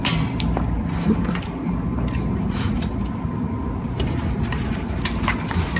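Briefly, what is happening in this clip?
Shiba Inu puppy mouthing and gnawing at a person's hand, with irregular small clicks and mouth noises throughout.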